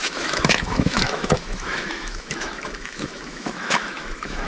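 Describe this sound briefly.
Hiking boots stepping and scuffing on granite rock and loose gravel, in irregular crunches and scrapes.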